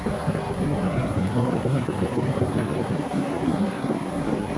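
Thunderstorm: a steady low rumbling with rain, no single sharp thunderclap standing out.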